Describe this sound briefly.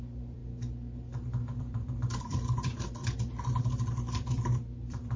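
Typing on a computer keyboard in quick runs of key clicks, broken by several short pauses, over a steady low hum.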